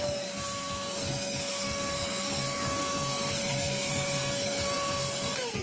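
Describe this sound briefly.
Vacuum cleaner running with a steady whine and hiss.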